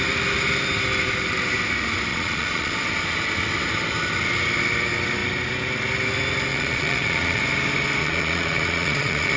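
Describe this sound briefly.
Vintage snowmobile engine running at a steady cruising speed, its pitch drifting slightly up and down, heard from the rider's seat with wind rushing over the microphone.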